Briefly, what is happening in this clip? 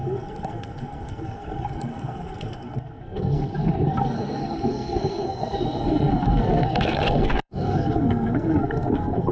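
Underwater sound around a diver: a steady rushing of water.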